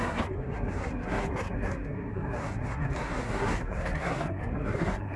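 Plastic tarpaulins rustling and crinkling in irregular bursts as they are pulled and tucked by hand, over a steady low rumble.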